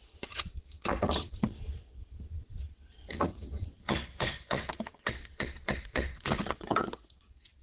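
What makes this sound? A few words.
wood splitting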